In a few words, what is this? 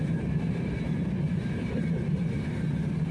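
freight train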